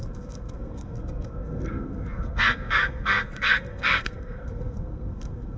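Crow cawing: two faint caws, then a quick run of five loud, harsh caws about halfway through, evenly spaced. Scattered faint ticks and a steady low rumble run underneath.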